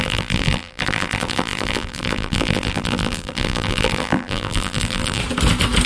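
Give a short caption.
Typing on a Razer BlackWidow mechanical keyboard with clicky Cherry MX Blue key switches.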